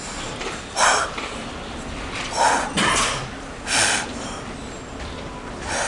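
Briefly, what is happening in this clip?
A man's forceful breaths: five short, loud breath sounds at irregular intervals over a faint steady background.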